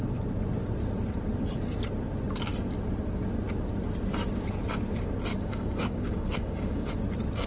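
Crunching bites and chewing of a pickle spear: crisp crunches start about two seconds in and go on at short, uneven intervals, over a steady low hum.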